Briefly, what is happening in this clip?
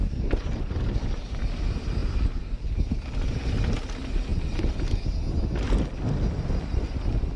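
Mountain bike running down a wet trail: wind buffeting the microphone, tyres on wet dirt, and the bike rattling with frequent knocks over bumps.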